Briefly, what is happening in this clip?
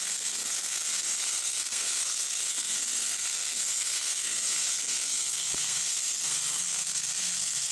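Chopped onion, carrot, peas and tomato sizzling steadily in hot oil in an earthenware kadhai as they are stir-fried, with a spatula stirring and a couple of light knocks against the pot.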